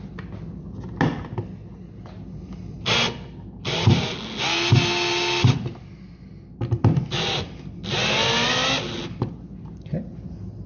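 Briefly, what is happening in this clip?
Cordless drill/driver driving the mounting screws of a wall light switch into the electrical box.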